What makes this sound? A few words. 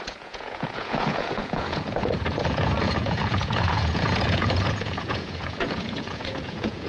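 gorilla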